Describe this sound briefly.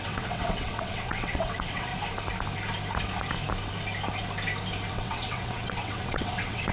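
Aquarium water dripping and bubbling: about a dozen small, sharp plinks at irregular intervals.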